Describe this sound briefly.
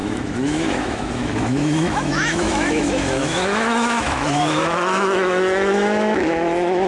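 Rally car engines on a gravel stage.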